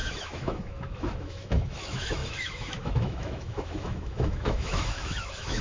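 Wind buffeting the microphone in an uneven low rumble, over choppy sea water moving against a small boat's hull.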